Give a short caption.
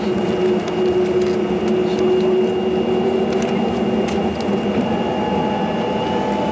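Dornier 328JET turbofan engine spooling up during start, heard from inside the cabin: a steady whine that rises slowly in pitch over a dense hum.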